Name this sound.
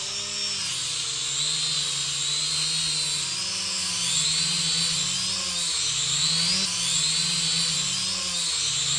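drone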